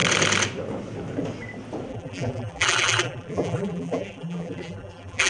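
Camera shutters firing in short rapid bursts, three times about two and a half seconds apart, over a low murmur of voices in the room.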